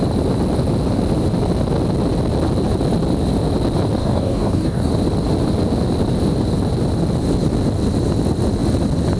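Steady rush of wind buffeting a camera mounted on the underside of a light aircraft, with the airplane's engine and propeller noise beneath it, as it flies a few feet above the runway just before landing. A faint steady high whine runs through it.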